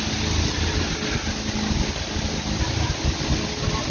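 Outdoor background noise: an uneven low rumble of wind on the microphone under a faint steady hum.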